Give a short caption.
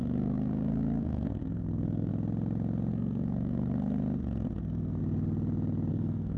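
Triumph Scrambler 1200 XC's 1200 cc parallel-twin engine under way, pulling up in pitch and dropping back at each gear change, again and again, with spells of easing off between.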